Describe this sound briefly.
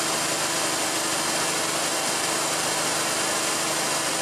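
J.P. Sauer WP311L ship's air compressor running steadily: a loud, even machine noise with a steady hum.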